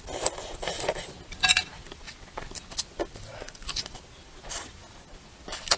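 Close-miked mouth sounds of eating spicy shrimp: sucking at the sauce, then biting and chewing. An irregular string of wet smacks and sharp crackles runs throughout.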